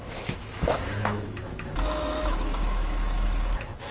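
Click-type torque wrench clicking on a lug bolt already at its set torque: two separate clicks, then about two seconds of very fast repeated clicking that runs together into a buzz.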